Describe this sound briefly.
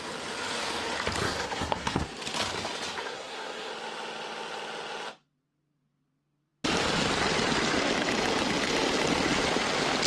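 Small electric motors of a motorized brick-built model train whirring as it runs on plastic track.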